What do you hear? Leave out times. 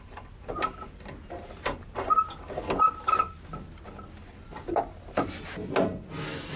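Metal hardware and hand tools being worked at a truck's battery cable terminals while fitting a battery disconnect switch: scattered clicks and clinks with a few short ringing pings.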